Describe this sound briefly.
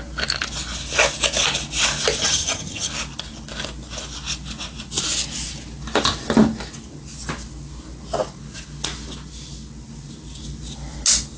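A plastic squeeze tube of hand cream and other small plastic items handled over a tub of slime.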